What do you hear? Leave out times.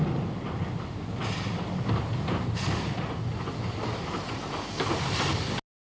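Former Great North of Scotland Railway Class F 4-4-0 steam locomotive Gordon Highlander running past, a noisy rumble that grows louder as it approaches, with a few hissing surges.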